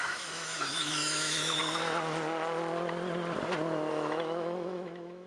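Ford Fiesta rally car engine at full throttle as the car climbs towards and past, holding a steady high note with a brief dip for a gear change about three and a half seconds in. The sound falls away near the end as the car pulls off up the road.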